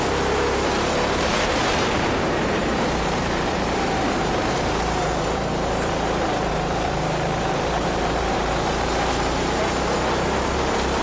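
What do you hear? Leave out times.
Kart engine running hard, heard close up from on board the kart, its pitch falling and rising again and again as the kart slows and accelerates around the track. Loud throughout.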